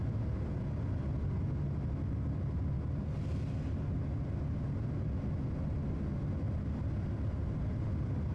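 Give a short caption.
Orion VII third-generation CNG transit bus heard from inside the cabin while under way: a steady low engine and road drone.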